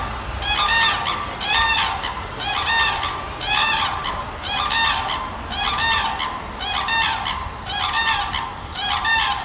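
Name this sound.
bird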